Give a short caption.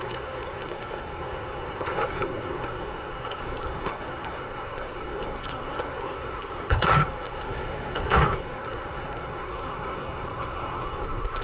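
Wood-burning Biolite CampStove 2 running, its fan humming on one steady high note under faint crackling ticks from the fire.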